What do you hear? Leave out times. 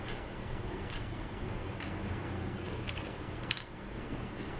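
Small wooden dominoes clicking as they are picked up, set down and knocked against one another on a hardwood floor.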